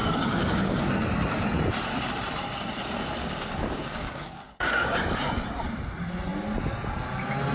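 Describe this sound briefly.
Engines revving hard during donuts.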